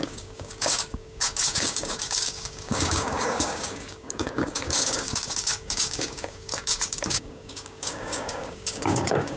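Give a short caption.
Hand screwdriver driving a wood screw through an aluminium strip into a wooden block: a faint run of short scratchy creaks and clicks as the screw turns, with aluminium foil crinkling under the work.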